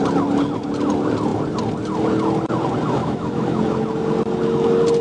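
Police cruiser siren in a fast yelp, sweeping up and down about four times a second, heard from inside the car over its engine running hard as the car accelerates.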